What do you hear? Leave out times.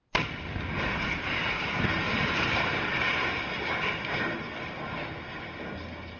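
Explosive demolition of a steel bucket-wheel excavator.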